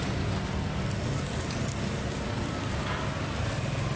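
Meat sizzling and crackling on a charcoal street grill, with a few faint clicks, over a steady low rumble of street noise.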